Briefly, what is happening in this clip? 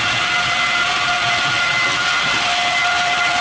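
Model railway trains running on the layout: a steady electric-motor whine of a few held tones over the rattle of wheels on track.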